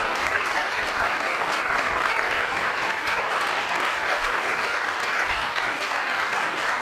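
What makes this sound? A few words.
applause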